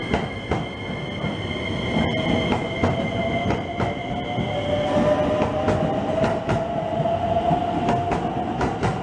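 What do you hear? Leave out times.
JR West 287 series electric train moving along a station platform. Its motor whine rises steadily in pitch as it picks up speed, with repeated wheel clicks over rail joints.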